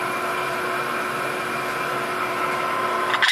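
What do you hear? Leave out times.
ProtoTRAK CNC mill running its spindle and end mill inside a small block Ford block's crankcase, in the program that notches the block for stroker crankshaft clearance. A steady whine made of several tones.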